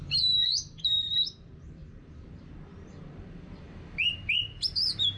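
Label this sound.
thrush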